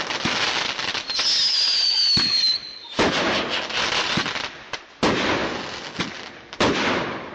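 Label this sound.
fireworks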